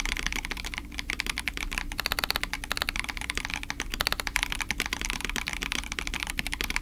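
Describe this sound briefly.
Fast, continuous typing on a KBD67 Lite R2 custom mechanical keyboard with unlubed Salmon tactile switches and GMK Peaches n Cream keycaps, giving a dense, pretty high-pitched clacking.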